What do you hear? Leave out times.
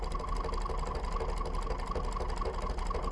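Dragster engine idling steadily.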